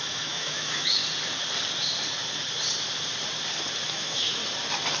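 Steady outdoor background hiss with a faint, even high-pitched drone, broken by a few faint brief noises and a short low sliding sound near the end.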